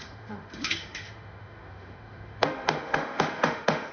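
A small glass jar held upside down and rapped again and again, a quick run of sharp knocks about five a second starting past the middle, to shake loose contents that are stuck inside.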